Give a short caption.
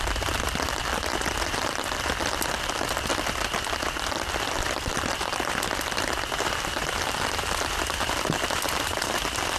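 Steady rain falling.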